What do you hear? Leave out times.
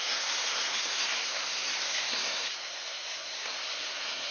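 Small waterfall.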